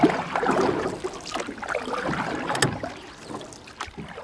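Water splashing and gurgling irregularly, with one sharp splash or knock about three seconds in.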